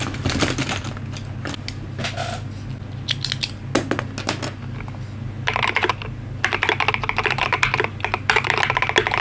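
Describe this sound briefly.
Typing on a Tokyo60 60% mechanical keyboard with Alpaca linear switches and high-profile MT3 keycaps.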